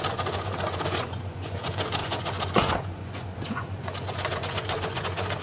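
Garlic cloves being grated on a stainless steel box grater: quick rasping strokes in two runs, with a lull of about two seconds between them broken by one louder scrape.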